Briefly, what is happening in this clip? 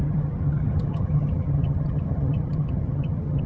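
Steady road and engine noise heard inside a moving car's cabin, mostly a low rumble.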